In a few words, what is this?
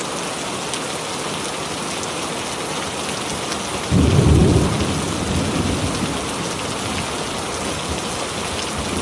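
rain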